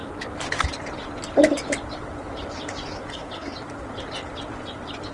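Light clicks and taps of a tripod's plastic phone-holder clamp being handled and fitted together, with a slightly firmer knock about a second in. A faint steady hum lies underneath, and faint short high chirps come in the second half.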